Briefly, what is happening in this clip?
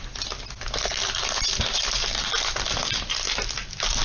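Foil wrapper of a Topps jumbo pack of baseball cards being torn open and crinkled by gloved hands.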